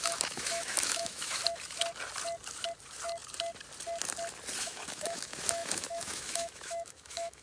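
Minelab Equinox 800 metal detector giving a short, even beep about two and a half times a second, sounding off a buried target under the coil. Dry stubble crackles throughout.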